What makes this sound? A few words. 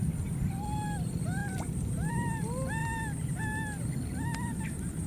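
monkey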